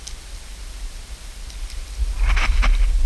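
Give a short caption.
Bare feet stepping into soft, marshy mud at the water's edge.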